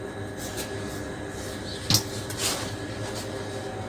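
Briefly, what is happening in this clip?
Steady background hum of a shop interior.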